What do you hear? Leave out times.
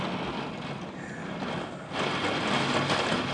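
Thunderstorm wind and heavy rain rushing.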